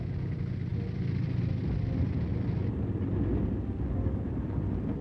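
Tank engine running with a steady low rumble as the tank drives along. The higher hiss above it drops away about two and a half seconds in.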